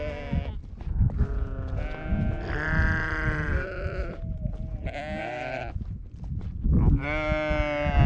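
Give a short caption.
Sheep bleating, about six calls with a wavering pitch.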